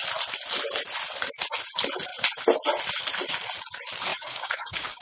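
Thick cornflour Manchurian sauce bubbling and sizzling in a nonstick frying pan over a high flame, with a spatula stirring through it. The sound is an irregular run of soft crackles and gurgles.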